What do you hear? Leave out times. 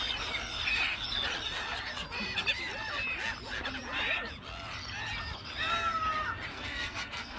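A large flock of gulls calling continuously, many short calls overlapping one another, over a steady low rumble.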